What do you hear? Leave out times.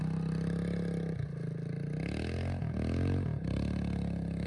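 Mini bike's small gas engine running with rapid, uneven firing, growing louder as it is revved. After a cut, it runs under way with its pitch rising and falling as the throttle opens and closes.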